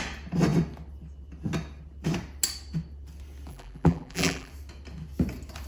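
Metal tubes of a tennis net frame knocking and clicking as they are handled and pressed together on a wooden floor: about ten separate sharp knocks at irregular intervals, the loudest right at the start.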